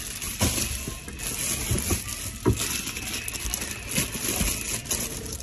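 Plastic bags rustling and crinkling as groceries are handled, with a scatter of light knocks from items being set down on wire shelving. The loudest knock comes right at the start.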